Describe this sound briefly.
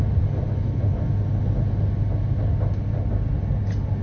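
Cabin running noise of an Elizabeth line Class 345 electric train at speed: a steady low rumble and hum.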